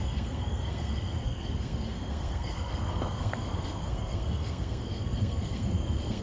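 Night insects chirping steadily in a high, even trill over a low steady rumble.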